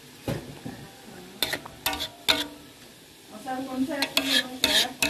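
Metal spatula stirring a thick rendang of jengkol beans in a wok, scraping and knocking against the pan. A few single strokes come early, then a quick run of strokes in the last two seconds.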